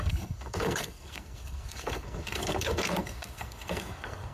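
Engine wiring loom in corrugated plastic conduit being pulled free in a car's engine bay: the conduit and its connectors rustle, scrape and clack, with sharper knocks about a second in and around three seconds.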